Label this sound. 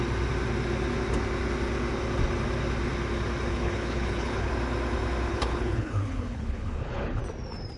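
combine engine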